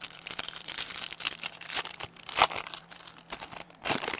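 Foil trading-card pack wrapper being torn open and crinkled by hand: a dense run of crackles, with louder rips near the middle and just after three and a half seconds in.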